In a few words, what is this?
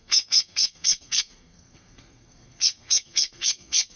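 bulbul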